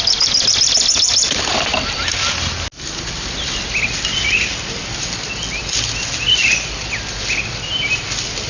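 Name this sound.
sickle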